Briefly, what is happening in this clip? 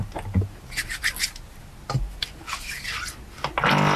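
Small rechargeable electric water pump running and pouring water from its spout into a stainless steel sink.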